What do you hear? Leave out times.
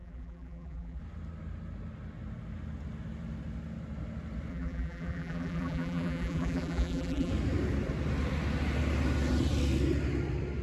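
A line of farm tractors, including a Fendt and a Massey Ferguson, driving past one after another on a wet road: diesel engines running and tyres hissing on the wet tarmac, the sound swelling and fading as each one goes by, several times over.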